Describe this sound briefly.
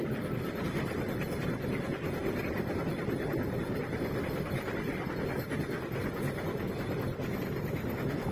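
Bamboo train (norry) running along the rails: a steady, loud drone of its small engine mixed with the rumble and rattle of the wheels on the track, unbroken throughout.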